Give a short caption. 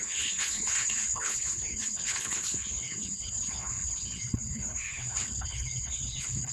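Cats and kittens crunching dry kibble off a tiled floor, heard as many short irregular clicks. Under them runs a steady high-pitched insect drone, with an occasional bird chirp.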